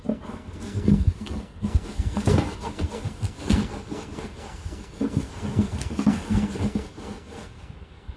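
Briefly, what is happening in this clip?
A cotton cloth rubbing over a wooden tabletop in irregular strokes while a Miniature Pinscher grabs at it, with scuffs and a few sharper knocks of paws on the wood.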